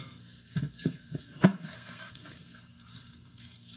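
Wooden spoon stirring raw ground beef into a wet marinade in a metal pan: wet squelching with a few sharp knocks of the spoon, the loudest about one and a half seconds in, then quieter stirring.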